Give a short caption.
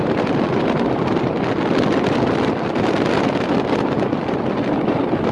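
Strong wind buffeting the microphone: a loud, steady rush of wind noise.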